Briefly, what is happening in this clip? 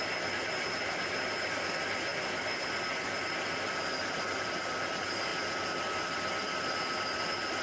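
Craft heat tool blowing steadily over wet acrylic paint to dry it: an even fan hiss with a thin, high steady whine on top.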